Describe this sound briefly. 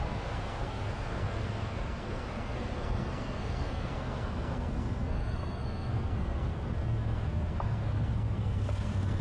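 Steady street traffic noise of passing cars.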